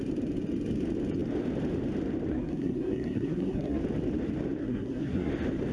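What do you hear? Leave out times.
9 hp racing kart engine running hard under load, heard from on board the kart as a loud, steady drone. The sound eases briefly a few times as the kart slows for corners.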